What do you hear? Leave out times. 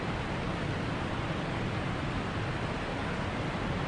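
Rushing white water of river rapids below a dam.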